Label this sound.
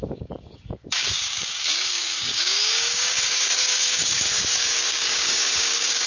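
angle grinder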